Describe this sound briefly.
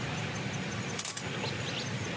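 Small birds chirping in short bursts over a steady low rumble like distant traffic, with a few sharp clicks.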